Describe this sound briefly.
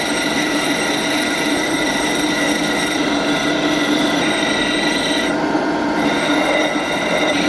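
Bench grinder running with a steady whine while a steel part is ground against the wheel.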